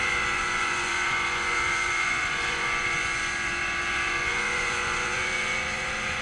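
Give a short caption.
Yamaha 50 hp outboard motor running steadily at speed, driving an inflatable boat.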